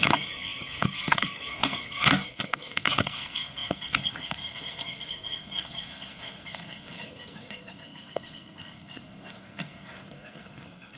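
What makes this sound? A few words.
clicks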